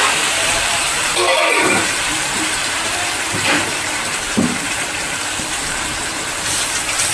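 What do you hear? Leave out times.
Marinated mutton sizzling in hot oil in a wok as it goes in, a steady hiss that slowly fades.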